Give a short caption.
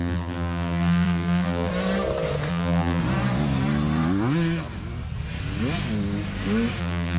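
Several youth dirt bikes ride past one after another, their small engines revving up repeatedly through the gears and dropping back between throttle pulls.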